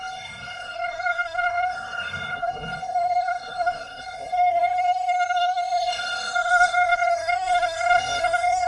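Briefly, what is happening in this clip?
Federal Signal 2001-130 rotating outdoor warning siren sounding a steady single tone at unchanging pitch.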